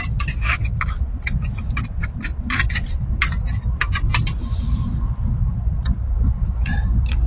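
Irregular light clicks, a few a second, over a steady low rumble.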